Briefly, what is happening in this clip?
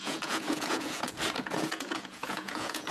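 Knife slicing open a large thin plastic water bottle, the plastic crackling and crinkling in a dense run of sharp clicks as it is cut and pulled apart.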